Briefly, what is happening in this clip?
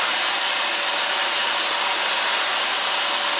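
Vacuum cleaner running steadily, a constant whine over the rush of air, as its hose nozzle is drawn through a Shiba Inu's fur to suck out loose hair.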